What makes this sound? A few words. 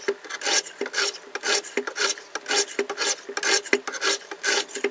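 knife sharpener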